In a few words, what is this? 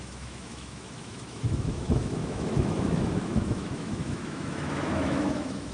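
thunderstorm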